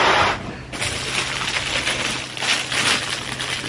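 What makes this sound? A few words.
plastic packaging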